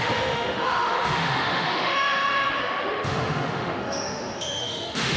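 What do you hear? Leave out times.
A volleyball being struck in a rally: a serve.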